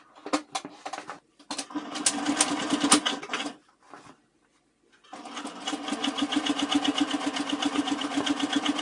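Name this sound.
sewing machine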